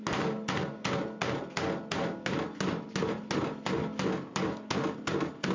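A small cast iron sandwich skillet used as a meat mallet, whacking a raw chicken breast through a plastic freezer bag in a rapid, steady run of blows, about three or four a second, flattening it into a thin cutlet.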